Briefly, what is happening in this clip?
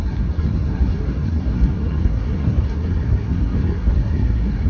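Airliner's jet engines at takeoff thrust with the rumble of the wheels on the runway, heard from inside the passenger cabin during the takeoff roll. The noise stays steady and loud, easing slightly in the later part as the plane lifts off and climbs.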